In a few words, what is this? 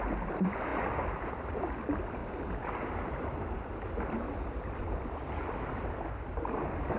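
water waves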